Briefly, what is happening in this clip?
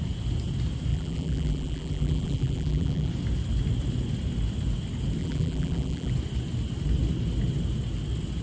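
Heavy rain falling steadily, a dense, unbroken noise that is heaviest in the low end.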